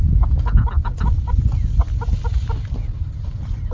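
Chickens clucking: a quick run of short calls, thinning out toward the end, over a steady low rumble.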